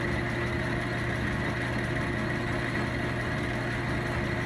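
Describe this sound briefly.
Logan 10-inch lathe running steadily under power feed as a high-speed-steel boring bar cuts inside an aluminum bore, a constant hum with a steady higher ring that stays unchanged.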